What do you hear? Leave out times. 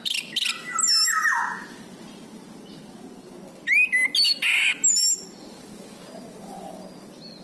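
Orange-headed thrush singing in loud phrases of rapid, varied sweeping whistles and chirps, about four phrases with short pauses between them.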